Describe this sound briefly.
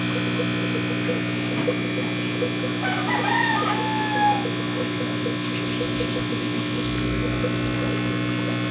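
Steady hum of aquarium equipment, most likely an air pump, with a faint, fast ticking.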